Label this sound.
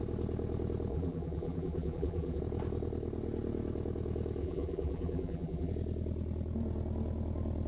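car engine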